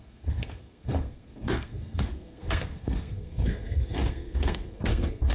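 Footsteps going down carpeted wooden stairs and onto a carpeted floor: a steady run of dull thuds, about two a second.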